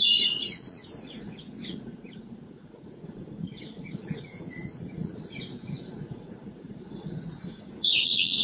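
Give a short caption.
Small birds chirping and trilling in a steady stream of short high calls.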